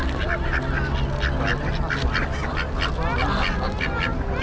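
Ducks and geese quacking and honking, many short calls overlapping several times a second, over a steady low rumble.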